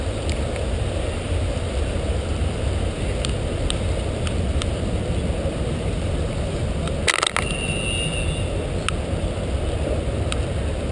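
Steady low rumble of wind buffeting the camera's microphone. A few sharp ticks and one loud knock come about seven seconds in, the knock followed by a brief high ring.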